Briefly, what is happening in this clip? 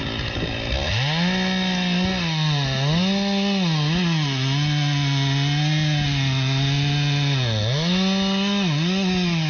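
Chainsaw cutting through large maple wood. The engine note holds steady and lower while it is loaded in the cut and rises briefly several times as the saw revs up between cuts.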